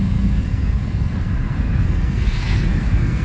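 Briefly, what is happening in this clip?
Steady low rumble of road traffic, broken by about six short hissing swishes spread through the stretch.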